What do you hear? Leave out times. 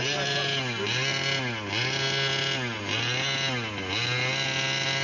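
Small two-stroke engine of a 1/5-scale gas RC car running while parked.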